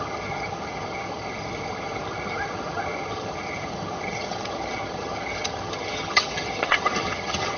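Insects chirping in an even, pulsing rhythm, then two sharp clicks or knocks near the end, about half a second apart, the second one louder.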